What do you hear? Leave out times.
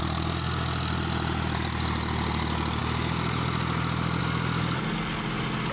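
John Deere 5045D tractor's three-cylinder diesel engine running steadily under load while pulling a rotary tiller through the soil.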